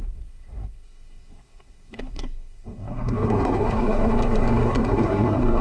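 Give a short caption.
Husqvarna zig-zag 1010 sewing machine stitching in two runs.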